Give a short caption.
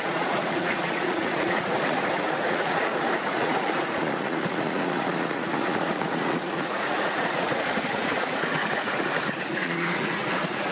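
Gyrocopter in flight: its engine and propeller run steadily under heavy wind rush on the microphone.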